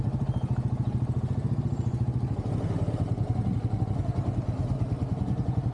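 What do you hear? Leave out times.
Motorcycle engine running steadily while riding on the road, a low even drone that keeps up without a break.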